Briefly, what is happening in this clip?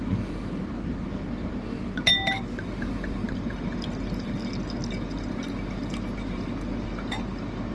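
Beer being poured from a glass bottle into a stemmed glass.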